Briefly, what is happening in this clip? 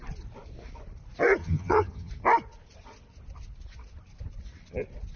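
A dog barking in two quick runs of about three barks each.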